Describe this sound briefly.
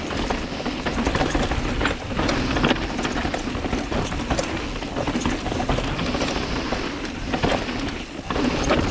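Specialized Status mountain bike descending a rocky dirt trail: steady, loud rolling noise from the tyres on gravel and stones, broken by frequent knocks and rattles as the bike hits rocks and roots.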